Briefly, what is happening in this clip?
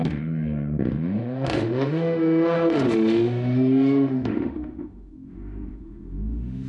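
Audi A3 sedan with an APR Stage 2 tune.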